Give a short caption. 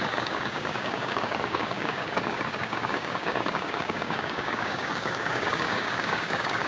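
Heavy rain pouring steadily onto a road and roadside vegetation: a dense, even hiss.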